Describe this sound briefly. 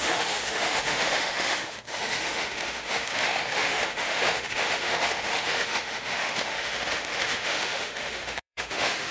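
Sheets of tissue wrapping paper being crumpled and rustled by hand, a continuous crinkling with brief lulls.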